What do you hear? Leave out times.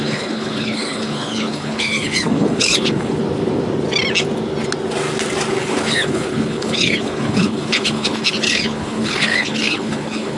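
Gulls calling again and again in short, high, arching squawks over the steady hum of a boat engine.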